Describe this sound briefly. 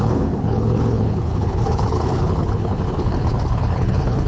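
Engines and exhausts of classic muscle cars and hot rods driving slowly past one after another, a steady low engine note with brief swells as individual cars go by.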